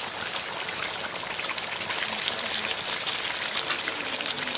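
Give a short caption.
Mutton curry cooking in a pot.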